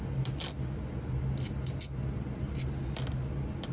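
Kennedy half dollar coins clicking against one another as gloved fingers slide them one by one off a stack. There are several short metallic clicks, about one a second, over a steady low hum.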